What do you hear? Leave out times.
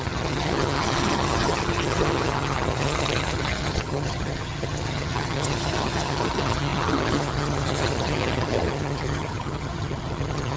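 Steady wash of sea water with a low rumble underneath, rising and falling a little but never stopping.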